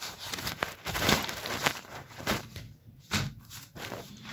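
Irregular rustling of paper textbook pages being handled and shifted, in short scraping bursts.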